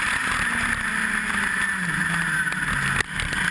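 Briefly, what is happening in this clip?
A USAC midget race car's four-cylinder engine at racing speed, heard from on board the car, running loud and steady.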